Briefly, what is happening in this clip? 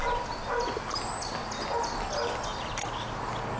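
A dog barking repeatedly in short barks.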